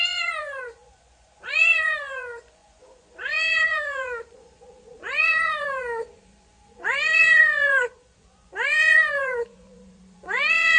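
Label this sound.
cat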